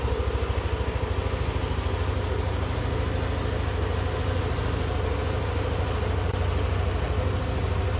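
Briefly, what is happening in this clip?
Yamaha Aerox 155 scooter's single-cylinder engine idling steadily.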